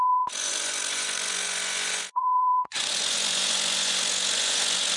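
A cordless impact wrench hammering hard on a motorcycle's front sprocket nut, trying to break it loose. Two edited-in test-tone bleeps, each about half a second, cut across it at the start and about two and a half seconds in.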